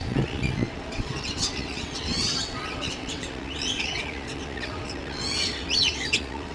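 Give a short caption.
Rainbow lorikeets squawking and chattering: many short, shrill calls, coming irregularly over a steady low hum.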